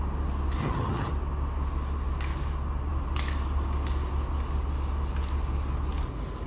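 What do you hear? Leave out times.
Aerosol can of primer hissing in repeated short bursts as it is sprayed onto a bus body panel.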